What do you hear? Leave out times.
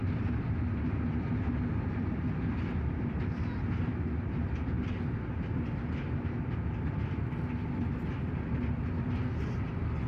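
Diesel-hauled train running along the line: a steady engine drone under wheel clatter on the rails.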